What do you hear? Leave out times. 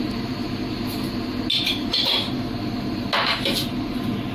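Kitchenware clinking around a stainless steel cooking pot.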